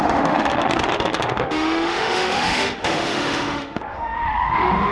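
Infiniti coupe revving hard as it pulls out, its tyres spinning and skidding sideways, with wavering tyre squeal in the second half.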